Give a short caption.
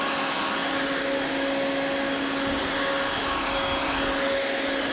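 Mac Allister MBV2800 2800 W corded electric blower vac running on the blow setting.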